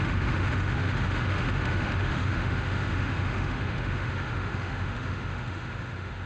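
Red International tractor's engine idling steadily with a low rumble, fading out near the end.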